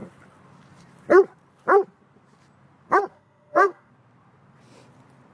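A dog barking: four short, loud barks in two pairs, the first pair about one and a half seconds in and the second about a second later.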